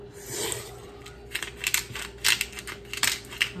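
Disposable black pepper grinder being twisted: a quick run of short grinding strokes, starting about one and a half seconds in.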